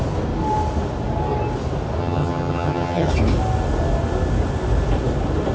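Running sound from aboard a Hankyu 7300-series electric train with Toyo IGBT traction equipment: a steady low rumble of wheels on rail. A rush of hiss rises a little past the middle and fades about two seconds later.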